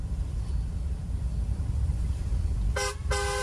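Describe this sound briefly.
Inside a moving coach bus, a steady low rumble of engine and road noise, with a vehicle horn tooting.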